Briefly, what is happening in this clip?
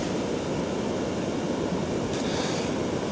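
Steady roar of ocean surf breaking on a sandy beach.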